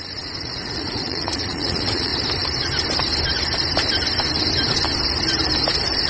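Crickets chirring in a steady, fast-pulsing chorus that fades in, with scattered short bird chirps over it.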